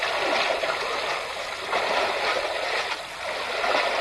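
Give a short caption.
African elephants wading and splashing in a waterhole.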